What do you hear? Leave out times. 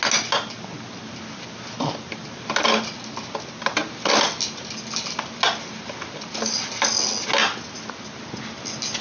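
Plastic toys on a Fisher-Price Rainforest Jumperoo clicking and clattering as a baby handles them: scattered sharp knocks.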